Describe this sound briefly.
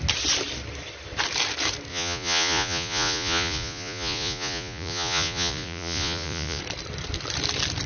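Thin clear plastic bags crinkling and rustling as they are handled and pulled open.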